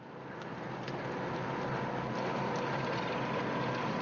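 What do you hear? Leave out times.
Steady outdoor ambience.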